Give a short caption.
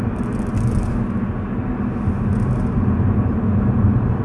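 A car driving.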